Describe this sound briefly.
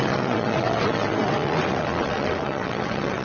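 Farm tractor's diesel engine labouring at high revs under the heavy load of a sugarcane trolley.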